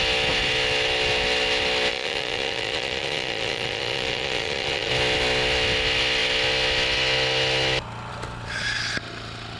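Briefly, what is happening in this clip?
Honda GX50 air-cooled 50cc four-stroke outboard running under way on a kayak.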